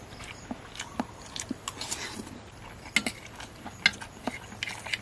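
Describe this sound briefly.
A person eating with a spoon: soft chewing with small, irregular clicks of the spoon and mouth, a dozen or more scattered through.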